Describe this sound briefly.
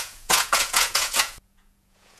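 A quick, uneven run of sharp clicks, snaps and knocks from hand tools being worked, broken by two short whirring stretches.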